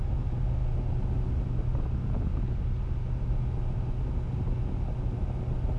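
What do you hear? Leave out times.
A 2012 Kia Rio's heater blower is rushing hot air out of the dash vents with the engine idling, heard inside the cabin.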